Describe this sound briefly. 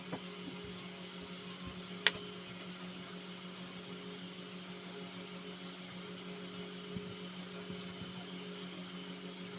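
A steady low machine hum, like a fan or appliance running.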